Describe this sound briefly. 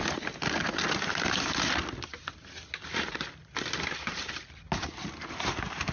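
Cardboard shipping box being opened by hand: packing tape ripped off, flaps pulled back and plastic packaging crinkling, a busy run of tearing and crackling with many sharp clicks.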